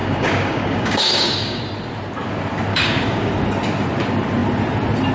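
Metal clanks from a plate-loaded press machine with iron weight plates as a lifter works it: a loud ringing clank about a second in, a second sharp clank about halfway, and a few lighter clicks, over a steady low hum.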